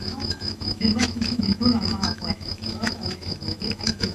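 A spoon stirring a thick paste in a small glass bowl, clinking against the glass a few times, loudest near the end. Under it, a cricket chirps steadily and rapidly.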